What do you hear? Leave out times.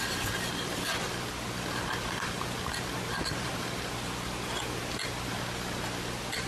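Knife blade paring basswood by hand in whittling cuts: irregular short, sharp clicks and scrapes as each cut slices through the wood, over a faint steady hum.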